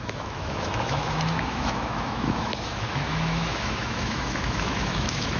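Leaves and twigs of a wild medlar bush rustling and crackling with scattered small snaps as its branches are pushed aside and handled, under a faint low hum.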